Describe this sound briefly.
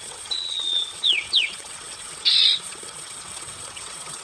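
Oriental magpie-robin (kacer) singing.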